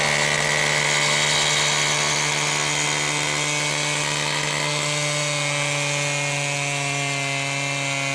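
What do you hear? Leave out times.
Two-stroke petrol abrasive rail cut-off saw running steadily at high revs under load, its disc grinding through a steel rail with a bright hissing whine. It is cutting out a defective rail weld.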